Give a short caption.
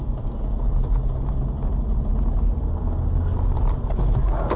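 Steady low rumble of a car's engine and tyres on the road, picked up by a dashboard camera inside the car.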